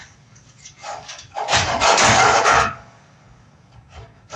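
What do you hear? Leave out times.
Rasping strokes of a cut through the spiral metal armor of MC cable, in four or five uneven bursts.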